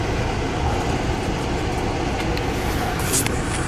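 Steady low rumble of a moving Amtrak passenger train heard from inside the car, with a brief hiss about three seconds in.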